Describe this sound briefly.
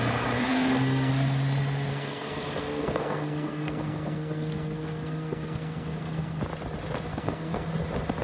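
1958 Elgin 12 hp two-stroke outboard motor driving a small aluminum boat at speed.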